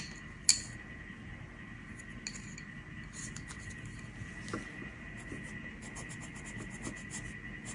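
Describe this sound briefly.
Coloured pencil shading on paper, a soft continuous scratching.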